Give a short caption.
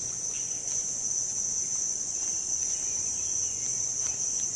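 Steady high-pitched insect chorus, like crickets trilling.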